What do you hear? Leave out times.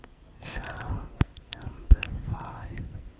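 Close-miked sounds of an unidentified object being handled: a few short rustling or scraping passes.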